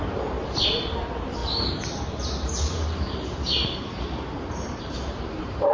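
A dog barks twice, once at the start and again about six seconds later, with short high bird chirps in between.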